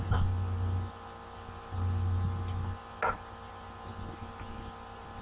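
Low electrical mains hum on the recording, swelling louder twice in the first half, with one sharp click about three seconds in.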